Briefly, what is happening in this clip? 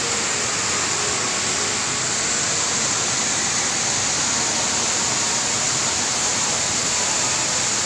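Artificial waterfall in an indoor garden pond, its falling water making a steady, even rushing hiss.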